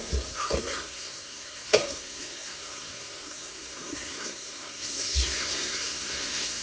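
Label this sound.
kitchen tap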